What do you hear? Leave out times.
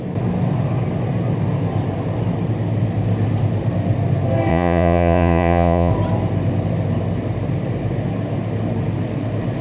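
Diesel freight locomotive of a passing freight train, with a steady low rumble.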